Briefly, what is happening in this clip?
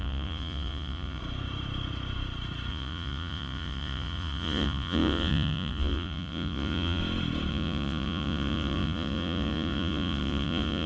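Off-road dirt bike engine running continuously on a trail ride.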